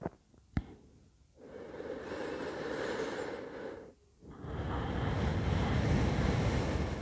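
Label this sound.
breathing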